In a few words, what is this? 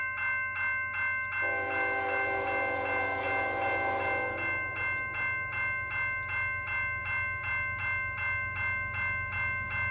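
freight train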